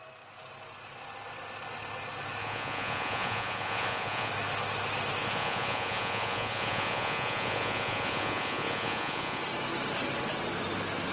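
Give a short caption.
SM42 diesel locomotive pulling a passenger train, its engine note rising steadily as it accelerates.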